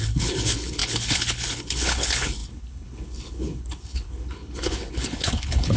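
Someone eating a burger held in a paper wrapper, close up: chewing and the wrapper crinkling in short rustles and clicks, dying down in the middle and picking up again near the end, over a low steady hum.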